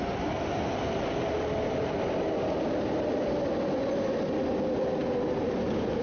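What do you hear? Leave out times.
Road traffic passing over a level crossing makes a loud rushing noise.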